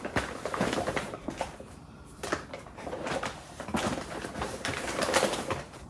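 Packaging rustling and crinkling as yarn skeins are handled and unpacked, in two bouts with a short lull a little over a second in.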